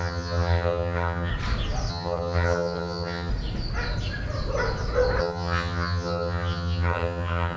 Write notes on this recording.
In the morning, Birds singing, traffic sound, Binaural recordings, Sony PCM D50 + Soundman OKM II